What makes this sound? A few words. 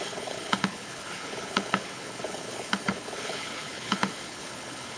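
clicks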